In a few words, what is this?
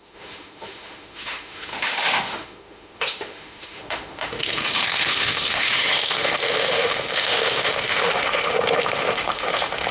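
pouring water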